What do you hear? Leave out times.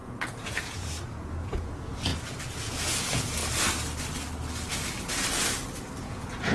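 Cat litter being handled.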